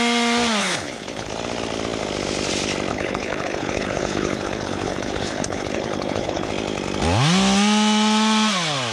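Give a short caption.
Chainsaw running in bursts of full throttle with idling in between.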